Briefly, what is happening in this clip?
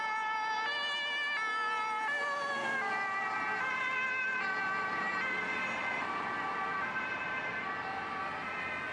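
Two-tone sirens (Martinshorn) of German fire engines sounding high-low-high-low.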